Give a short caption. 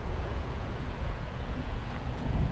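Road traffic going past: a steady, continuous rumble.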